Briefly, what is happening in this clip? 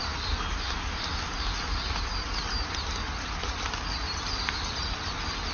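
Small birds chirping in short runs over a steady hiss.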